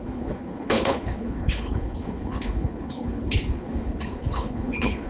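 Metal spoons clinking and scraping against ceramic bowls in short, irregular clicks while eating, with one louder knock about a second in as a ceramic mug is set down on the metal tray.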